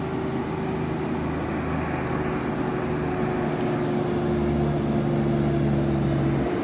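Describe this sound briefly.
Kenworth T800 tanker truck's diesel engine running as the truck approaches and passes close by, getting steadily louder.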